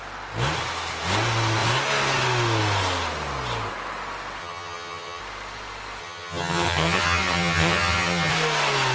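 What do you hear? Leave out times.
A 1989 Toyota MR2's 4A-GE inline-four, heard at the tailpipes through a new OE-replacement exhaust, idling and free-revved while parked.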